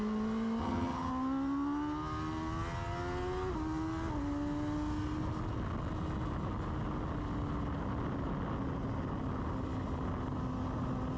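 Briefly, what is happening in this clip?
BMW S1000RR's 999 cc inline-four engine pulling hard on track, its note rising and falling through the bends.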